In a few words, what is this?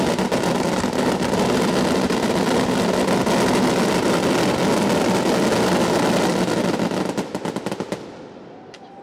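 firecrackers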